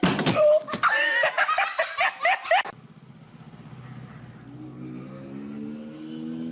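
Loud laughter for about three seconds, cut off abruptly. A motorcycle engine follows, speeding up, its pitch rising and growing louder toward the end.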